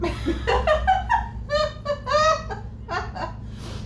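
Women laughing in a string of short, high bursts lasting about three seconds, followed by a brief breathy sound near the end.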